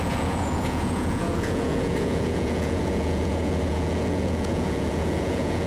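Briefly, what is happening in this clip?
Cummins ISC inline-six diesel of a 2002 Blue Bird CS transit bus running under way, heard from inside the cabin: a steady low drone whose pitch rises and falls a few times as the bus accelerates and slows.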